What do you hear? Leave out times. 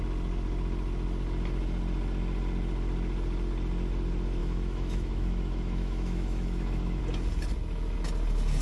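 Micro digger's diesel engine running steadily close by.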